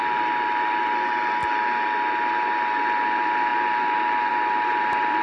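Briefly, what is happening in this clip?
Emergency Alert System attention signal, the steady two-tone alarm, playing from a RadioShack radio over constant radio static hiss.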